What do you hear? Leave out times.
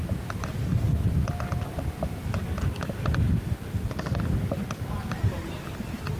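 Low wind rumble on the microphone, with scattered sharp clicks and taps throughout.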